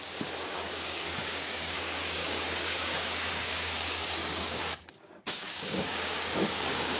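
Pressure washer jet hissing as it blasts mud out of a pickup truck bed, over a steady low hum. The sound breaks off for about half a second about four and a half seconds in, then resumes.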